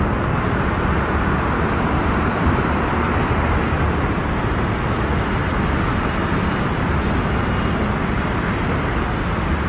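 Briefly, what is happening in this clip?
Airbus A320 jet engines running as it rolls down a wet runway, a steady rush of engine noise and spray.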